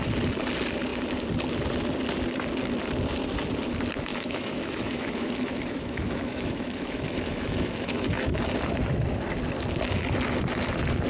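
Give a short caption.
Bicycle tyres rolling over a rough country track, a steady crackling noise.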